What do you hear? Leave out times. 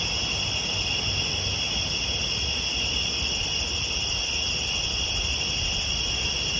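Dense, steady high-pitched night chorus from the trees, sitting in two tones that never let up. The recorder calls it a chorus of tree frogs.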